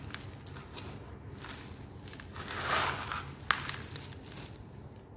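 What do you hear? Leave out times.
Hands crunching and raking through dry, dusty crumbled sand-cement with small stones.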